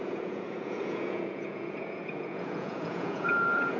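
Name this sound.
reversing beeper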